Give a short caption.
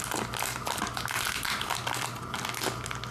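Fun-size Twix wrapper, a metallised plastic candy wrapper, crinkling and tearing as it is pulled open and peeled off the bars.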